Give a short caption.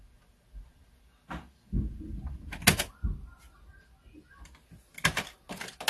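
Plastic piano-key transport buttons on a Philips Magnavox boombox's cassette deck clicking and clunking as they are pressed and released.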